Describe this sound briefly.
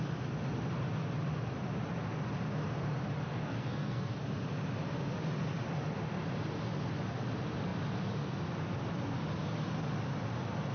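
Freight train passing close by, hauled by an electric locomotive.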